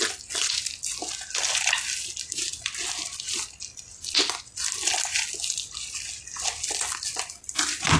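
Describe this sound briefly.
Fluffy slime being kneaded, squeezed and pulled apart by hand close to the microphone while activator is worked in: irregular sticky crackling and tearing sounds.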